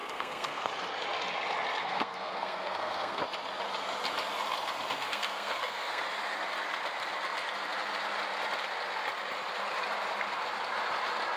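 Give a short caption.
O scale Lobaugh Union Pacific FEF model steam locomotive and metal passenger cars rolling steadily around the track.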